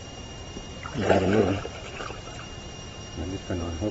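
A man's voice saying a few indistinct words twice, once about a second in and again near the end, over near silence.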